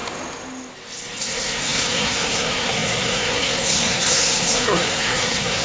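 Running water from a tap, a steady splashing hiss that starts about a second in, over a faint steady hum.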